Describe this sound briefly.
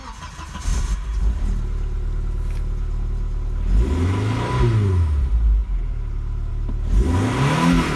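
A few clicks.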